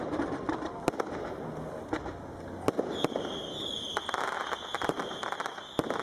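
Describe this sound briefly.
Aerial fireworks display: a dense, continuous crackling and popping of bursting shells and crackling stars.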